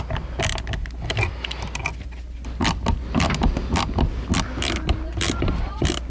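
Hand screwdriver turning the mounting screws of two light switches in an electrical box: a run of irregular small clicks and scrapes, thickest around the middle.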